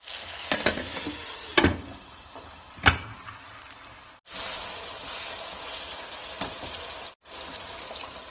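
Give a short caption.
Chicken pieces, and later sliced tomatoes, sizzling in hot oil in a wok, stirred with a wooden spatula that scrapes and knocks against the pan now and then.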